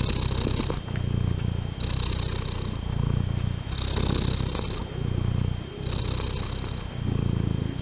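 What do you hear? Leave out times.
Domestic cat purring steadily.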